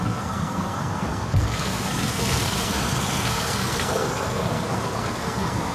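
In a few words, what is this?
running water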